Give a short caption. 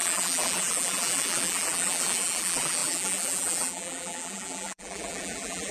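Gas torch hissing steadily as its flame plays over the face of a stone slab, flame-finishing it to a rough texture.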